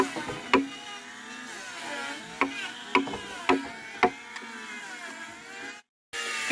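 Sharp knocks of blows struck on timber, six of them at uneven spacing, over an engine running in the background with a wavering pitch.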